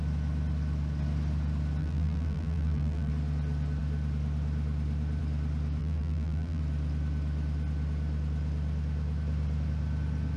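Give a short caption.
A 1957 Ford panel van's engine, with dual exhausts, idling steadily at a low, even pitch.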